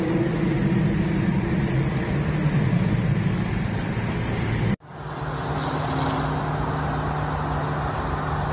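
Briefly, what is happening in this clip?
Car engine and road noise while driving at speed.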